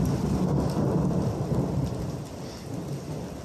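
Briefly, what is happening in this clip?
Thunderstorm: steady rain with thunder rumbling.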